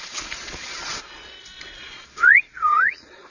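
Footsteps crunching and brushing through dry bushes and grass, then two short, loud calls that each sweep rapidly upward in pitch.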